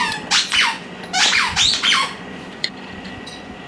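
A squeaky dog toy squeezed in a Pembroke Welsh Corgi's jaws, giving a quick run of about six squeaks that slide up and down in pitch over the first two seconds or so. A single click follows near the three-second mark.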